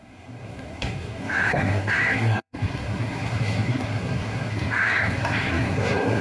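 A crow cawing three times, two calls close together and a third a few seconds later, over a steady low rumble.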